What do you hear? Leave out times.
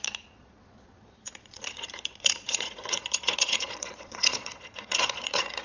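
Ice cubes clinking and rattling against a tall drinking glass as a drink is stirred with a plastic stirrer. The clinking comes in three bouts.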